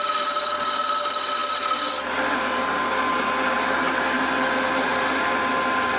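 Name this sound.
wood lathe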